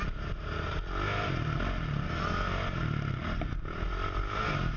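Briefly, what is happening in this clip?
Kawasaki sport quad's engine running continuously under throttle as it is ridden, heard from a helmet-mounted camera with a heavy low rumble. Scattered short knocks and clatter from the machine over the ground.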